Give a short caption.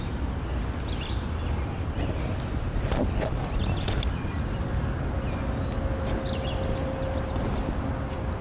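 Small birds chirping here and there over a low steady rumble.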